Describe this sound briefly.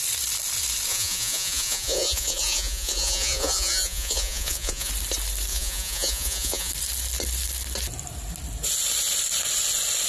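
Food frying in a hot iron kadhai: steady sizzling.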